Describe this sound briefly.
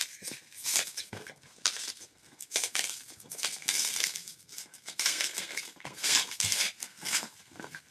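Plastic bubble wrap crinkling and rustling in repeated bursts as it is pulled and peeled off a small cardboard box by hand.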